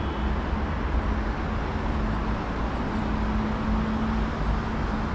Antwerpen, Belgium - Late afternoon traffic
Traffic on the Frankrijklei; everyone heading home after work.